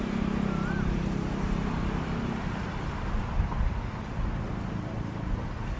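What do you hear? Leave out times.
Steady road traffic: car and other vehicle engines running and passing.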